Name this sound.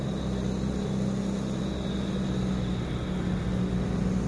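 truck engine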